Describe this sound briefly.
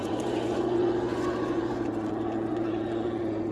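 Heng Long 1/16 Tiger 1 RC tank running over dry leaf litter, its electric drive and plastic gears and tracks giving a steady hum and whir with the tracks rustling through the leaves.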